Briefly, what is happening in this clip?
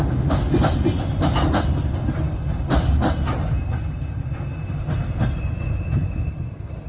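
Open-top freight wagons rolling past, their wheels clacking over rail joints above a steady low rumble.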